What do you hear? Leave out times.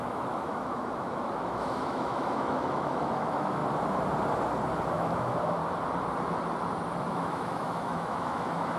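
ScotRail Class 170 Turbostar diesel multiple unit running on the line, its underfloor diesel engines giving a steady low hum.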